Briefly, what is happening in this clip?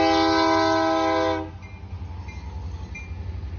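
Air horn of the diesel locomotives leading a freight train of ex-Norfolk Southern SD60Ms, blown long, long, short, long as the grade-crossing warning.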